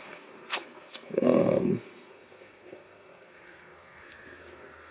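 Steady high-pitched drone of a chorus of insects. About one and a half seconds in, a man's voice gives one brief hum.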